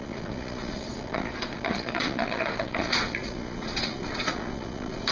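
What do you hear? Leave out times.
Light clicks and taps of a metal spoon and plastic measuring jugs being handled while soap batter is scooped.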